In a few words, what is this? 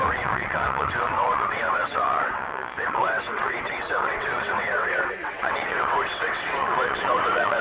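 radio voice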